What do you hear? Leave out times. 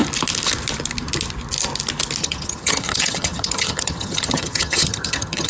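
Foil wrapper of a Donruss football card pack crinkling and tearing as it is peeled open by hand, a run of irregular crackles.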